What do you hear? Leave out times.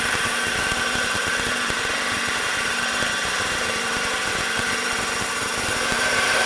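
Sherline mill spindle driving a four-flute serrated roughing (hog) end mill through the edge of 1/2-inch 6061 aluminium plate, taking a 40-thousandths side cut.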